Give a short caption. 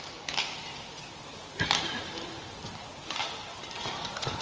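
Badminton rally.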